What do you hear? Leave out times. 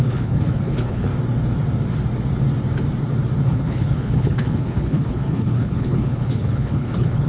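Steady low room hum, with faint scattered clicks and ticks of trading cards being handled and flipped through one by one.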